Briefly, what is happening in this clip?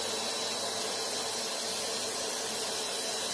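Three Bissell vacuum cleaners (a PowerLifter and two PowerForces) running together through hoses taped side by side, sucking up shredded paper and plastic debris: a steady drone with a thin high whine over it.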